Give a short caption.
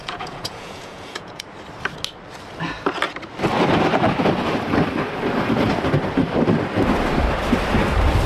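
A few scattered clicks and knocks as a child is strapped into a sled.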